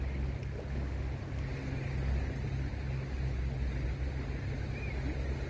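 Flood-swollen River Severn rushing past, a steady low rumble of fast-moving water.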